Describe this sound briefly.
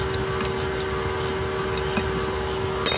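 Steady hum of the air blower on a charcoal forge, with a few clinks of iron and tongs in the coals.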